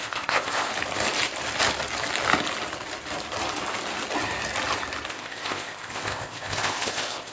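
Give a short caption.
Plastic mailer bag and plastic packaging crinkling and rustling as hands dig through it.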